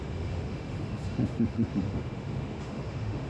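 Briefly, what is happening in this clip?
Steady low background rumble with a low hum.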